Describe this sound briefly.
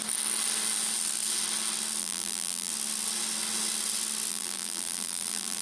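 Hobart welder's arc crackling and hissing as it welds the steel engine stand.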